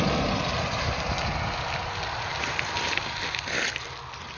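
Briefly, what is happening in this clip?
Wind buffeting a phone microphone, a gusty low rumble, over bicycle tyres rolling on a gravel road.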